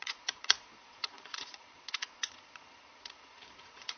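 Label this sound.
band loom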